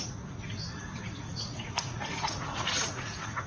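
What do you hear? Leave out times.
A steady high-pitched insect drone, with a few sharp clicks scattered through it.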